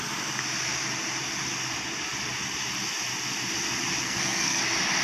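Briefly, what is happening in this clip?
Heavy trucks and buses climbing a winding hill road, their diesel engines working under load with tyre and traffic noise as they pass one after another.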